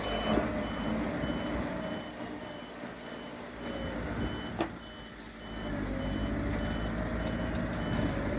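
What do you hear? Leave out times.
Caterpillar wheel loader's diesel engine running and revving under load.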